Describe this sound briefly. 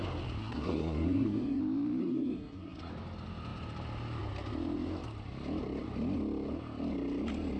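Husqvarna FE 450 enduro bike's 450 cc single-cylinder four-stroke engine being ridden hard off-road, its note rising and falling as the throttle opens and closes and the rider shifts.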